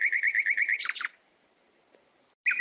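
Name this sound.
songbird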